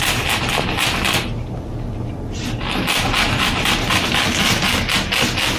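Puppy panting rapidly, about four to five quick breaths a second, stopping for about a second partway through and then starting again.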